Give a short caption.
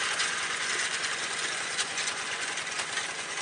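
The single-cylinder diesel engine of an old Kubota two-wheel hand tractor runs steadily under load as its cage wheels work through flooded rice-paddy mud.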